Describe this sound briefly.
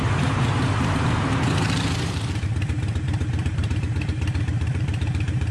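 Motorcycle engine running at road speed, heard from the bike itself with wind rushing over the microphone.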